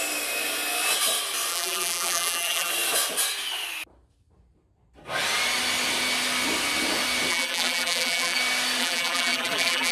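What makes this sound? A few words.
circular saw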